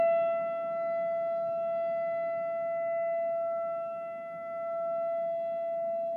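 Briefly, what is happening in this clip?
Civil-defense tsunami warning siren sounding one steady, unbroken tone, its loudness slowly swelling and fading.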